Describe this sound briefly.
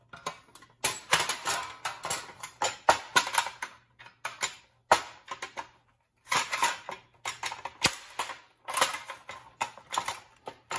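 Thin steel plate inside a .50 cal steel ammo can lid being worked loose: rapid metallic clattering and rattling as the cheap spot welds holding it give way.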